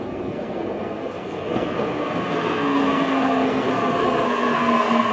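Tokyu Ikegami Line electric train pulling into the platform, rumbling louder from about two seconds in. Its traction motors whine in several steady tones that slowly fall in pitch as it slows.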